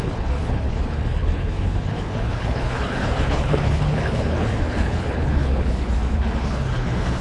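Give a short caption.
Road traffic on a city street: cars driving past over a steady low rumble.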